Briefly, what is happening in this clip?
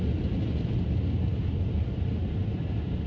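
Automatic car wash heard from inside the car: water spray hissing on the windshield, easing off into a quieter stretch with two short beeps, a sharp click and a few rising whines.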